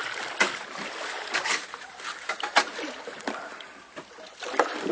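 Hooked tope shark thrashing at the surface beside the boat: irregular splashes and slops of water.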